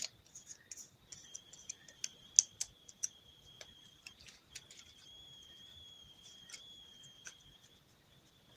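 Small pieces of coloured paper handled and pressed down while being glued, giving faint, irregular clicks and taps, thickest in the first few seconds. A faint steady high-pitched whine runs underneath.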